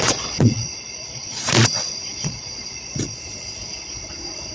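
Crickets and other insects chirping in a steady high-pitched chorus. A few knocks and clicks break in, the loudest a sharp click about half a second in and a rougher knock near two seconds.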